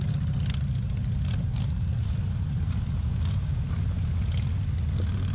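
Engines of many cruiser motorcycles running together in a steady low drone as a column of bikes rides slowly past.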